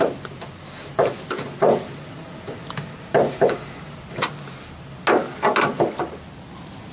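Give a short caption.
VW T4 Transporter door latch and lock linkage being worked by hand with a screwdriver: a long run of irregular metallic clicks and clacks, some in quick clusters, as the latch mechanism is cycled.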